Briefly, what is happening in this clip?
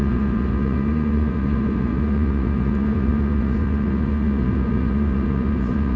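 Steady cabin noise of an Airbus A320 in flight: engine drone and rushing air, with a strong low hum and several higher steady whining tones.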